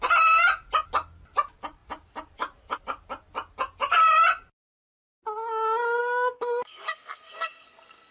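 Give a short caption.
Chickens clucking rapidly, with two louder squawks.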